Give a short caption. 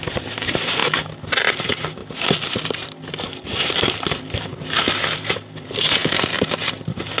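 Plastic bubble wrap handled close to the microphone. For the first part there is a run of separate sharp pops as bubbles burst.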